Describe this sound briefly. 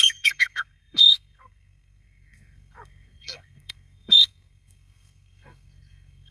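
Grey francolin calling.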